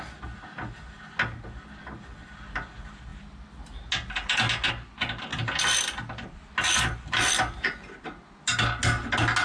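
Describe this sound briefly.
Socket ratchet wrench clicking in quick runs, turning the nuts onto the bolts of a bike-rack mounting plate.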